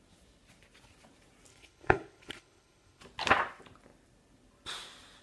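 Hardback picture book being handled and a page turned: a sharp tap about two seconds in, then a paper swish about a second later, and a soft hiss near the end.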